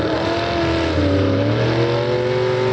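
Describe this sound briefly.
Modified pulling tractor's engine at high revs under full load, dragging a weight-transfer sled.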